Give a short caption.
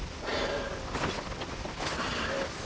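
A man inflating a 1969 military air mattress by mouth through its air nozzle.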